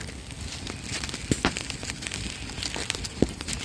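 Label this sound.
campfire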